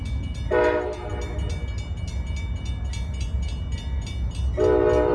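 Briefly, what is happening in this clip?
Amtrak locomotive's air horn sounding the grade-crossing signal as the train approaches.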